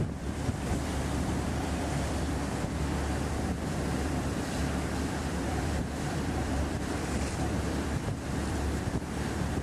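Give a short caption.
Wind buffeting the microphone over the steady low drone of a motor boat's engine and the rush of water along the hull as the boat runs across open water.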